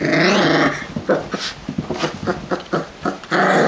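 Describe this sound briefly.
Rhodesian Ridgeback puppies, about three weeks old, growling in bouts while play-wrestling.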